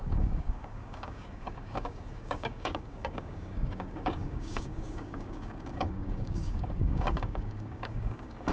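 Scattered clicks and taps of a long-reach lockout tool worked through the top of a Ford tow truck's door frame, prodding at the lock and handle inside, with a few louder clicks near the end as the door comes unlocked. A low rumble runs underneath.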